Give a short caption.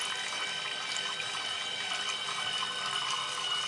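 Vertical slow juicer's electric motor running steadily with a high-pitched whine as it presses fruit, juice pouring from the spout.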